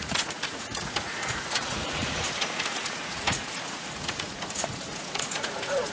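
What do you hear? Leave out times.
Rain during a severe thunderstorm: a steady rush with many sharp, crackling taps throughout.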